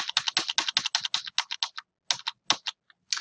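Typing on a computer keyboard: a quick run of keystrokes for about two seconds, a short pause, then a few more keystrokes.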